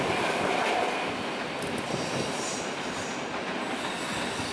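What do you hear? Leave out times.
NS VIRM double-deck electric train pulling away and accelerating.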